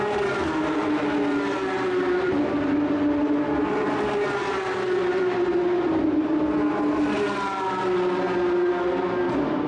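Race car engine at high revs, a Porsche 911 GT3 Cup's flat-six, running continuously. Its pitch slides down, then rises and falls again twice as the car changes speed.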